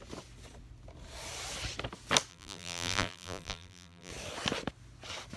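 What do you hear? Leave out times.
Close handling noises: irregular scraping and rubbing swishes with several sharp clicks and taps.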